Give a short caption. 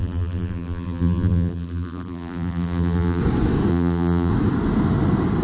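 Strong flow of water rushing through an underground drain shaft, heard from its opening as a loud, steady rush.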